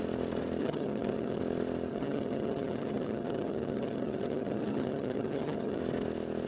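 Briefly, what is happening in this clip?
Motor scooter engine running steadily at cruising speed, picked up through a helmet intercom mic that keeps out most of the wind noise.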